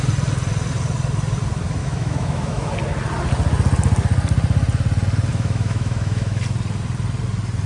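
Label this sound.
engine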